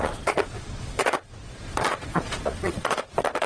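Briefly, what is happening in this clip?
Wooden ash boards and a breadboard end being handled and fitted together by hand.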